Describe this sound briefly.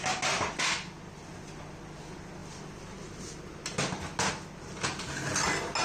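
Spoons and small bowls clinking and knocking against each other and the kitchen counter.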